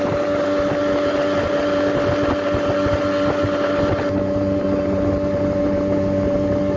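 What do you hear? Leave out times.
Motorboat engine running at a steady speed with a constant hum, over the rush of water and wind noise. The tone of the noise shifts abruptly a few times.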